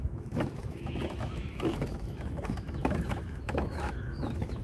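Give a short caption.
Outdoor park ambience with irregular light clicks and knocks scattered throughout over a low steady background.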